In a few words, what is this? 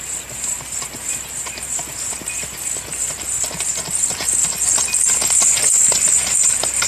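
horse hooves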